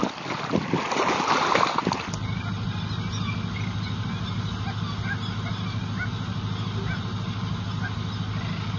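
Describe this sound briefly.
Small waves lapping and washing along a mangrove shore, with gusts of wind on the microphone.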